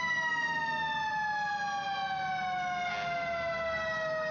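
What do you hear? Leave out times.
Fire engine sirens.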